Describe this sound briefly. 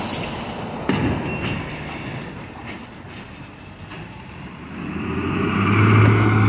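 Garbage truck approaching down a residential street: steady engine and road noise that slowly fades.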